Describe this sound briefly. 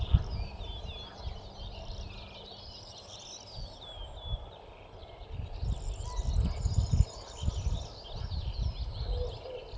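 Dense chorus of many songbirds singing at once.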